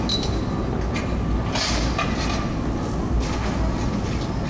Slovenska ulica, Tyrševa ulica, Maribor, Slovenia - corners for one minute
one minute for this corner - slovenska ulica, tyrševa ulica
7 August